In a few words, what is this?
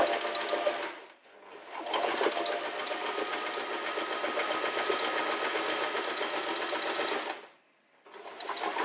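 sewing machine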